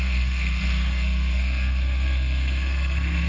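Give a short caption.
Car engine and road rumble heard from inside the car at speed through a poor, heavily rumbling microphone. Revs fall as the car slows from high speed.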